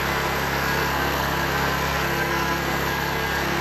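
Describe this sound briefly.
Chainsaw running steadily while ripping a log lengthwise into timber.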